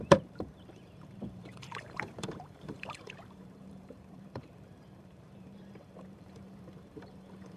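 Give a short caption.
Handling sounds aboard a kayak: scattered knocks, taps and rustles.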